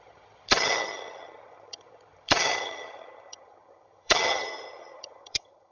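Three shots from a Smith & Wesson Model 19 Carry Comp .357 Magnum revolver with a ported (compensated) barrel, a little under two seconds apart. Each shot is followed by a ringing clang that fades over about a second and a half, as a steel target is hit.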